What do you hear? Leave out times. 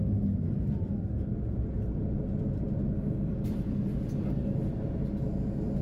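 Mercedes-Benz O530 Citaro Facelift Ü bus's rear-mounted engine idling steadily with a low hum, the bus standing still.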